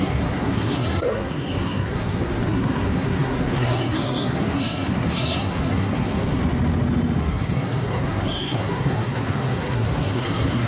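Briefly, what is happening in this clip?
Batter fritters sizzling as they deep-fry in a wok of hot oil, a steady hiss. Street traffic runs behind it, with short vehicle horn toots now and then.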